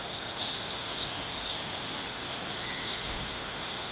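Steady, even, high-pitched hiss of rain falling.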